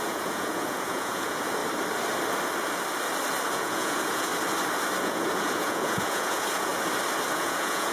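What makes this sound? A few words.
wind and waves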